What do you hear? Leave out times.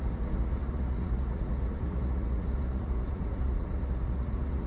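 Steady engine and road noise of a semi-truck cruising on the highway, heard from inside the cab: an even low drone with a faint high steady tone above it.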